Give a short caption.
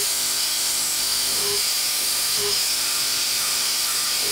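Cordless angle grinder with an abrasive disc grinding the edge of a steel axe head, giving a loud, steady hiss of disc on metal.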